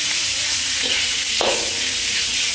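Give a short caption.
Pork belly pieces sizzling loudly in hot oil in a wok at medium heat.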